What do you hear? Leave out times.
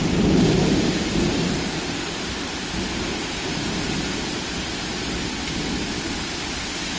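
Thunderstorm.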